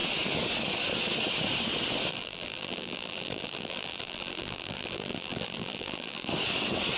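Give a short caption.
Low-noise firework fountain ('Fountain of Youth') burning with a steady hiss of spraying sparks and a fine crackle.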